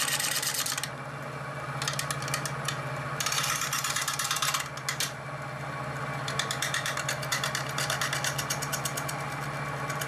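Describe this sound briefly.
Lathe running with a steady hum while a spindle gouge cuts down cured JB Weld epoxy filled into the lathe's step pulley, a fast rasping chatter.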